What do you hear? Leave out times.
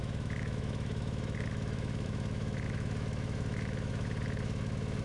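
Yanmar YC950 walk-behind tiller's engine running steadily under load while its rotary puddles a flooded rice paddy.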